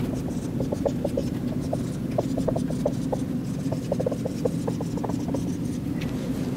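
Dry-erase marker writing on a whiteboard: a faint run of short squeaks and strokes as letters are drawn, over a low room hum.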